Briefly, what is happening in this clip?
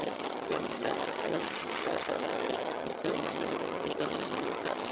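Fireworks display firing a continuous barrage of aerial bursts.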